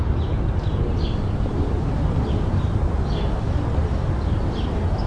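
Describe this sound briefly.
Outdoor ambience.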